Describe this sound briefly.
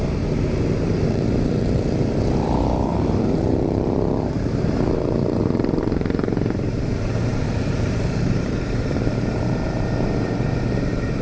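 Royal Enfield Super Meteor 650's parallel-twin engine running under way, heard from the saddle, its pitch rising and falling with the throttle several times. Other motorcycles ride close by.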